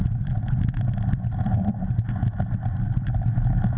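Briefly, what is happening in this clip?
Bike running fast over a rough forest track: a steady rumble of wind on the camera and tyres on the ground.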